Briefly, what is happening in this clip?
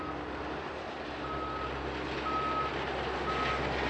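Diesel-powered rail maintenance machines of a tie gang running along the track past the listener, one after another. The first one's engine builds to a peak and cuts off suddenly.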